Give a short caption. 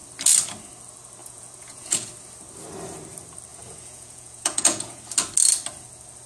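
A handful of separate metallic clicks and knocks from a lathe's four-jaw chuck being worked by hand while its offset is dialed in against a dial indicator.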